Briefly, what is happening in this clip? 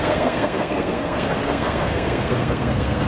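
A double-stack intermodal freight train's well cars rolling past close by: a steady, continuous noise of steel wheels on the rails.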